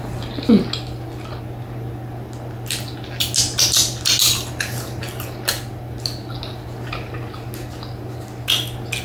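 Close-up eating sounds: chewing and wet lip smacks, with a quick run of loud smacking clicks between about three and a half and four and a half seconds in as buttery fingers are sucked clean. A brief falling vocal sound comes about half a second in.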